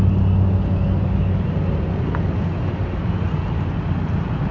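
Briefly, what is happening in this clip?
Steady vehicle noise.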